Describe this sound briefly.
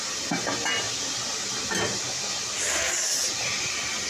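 Tripe boiling hard in water in an aluminium pot, a steady bubbling hiss as the water boils down.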